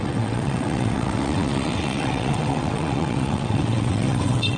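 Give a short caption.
Street traffic of motor scooters and cars passing, a steady low rumble.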